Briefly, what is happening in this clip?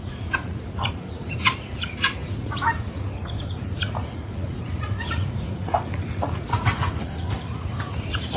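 Free-range chickens and helmeted guineafowl calling: scattered clucks and short harsh calls.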